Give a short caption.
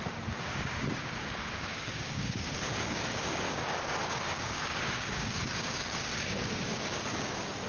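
Small waves breaking and washing over a shingle beach.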